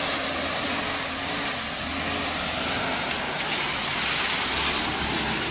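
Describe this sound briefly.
Four-wheel-drive vehicle's engine running steadily as it drives through a shallow river crossing, with water splashing around its wheels.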